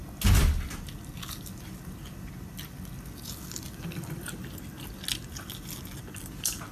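A person chewing food close to the microphone: soft, crackly mouth and crunching clicks. There is one loud thump about half a second in and a single sharp click near the end.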